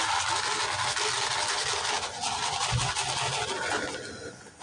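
Black plastic gold pan being dipped and swirled in a tub of water: water swishing, and wet sand and heavy material scraping and ticking against the pan. It eases off briefly near the end, then starts again.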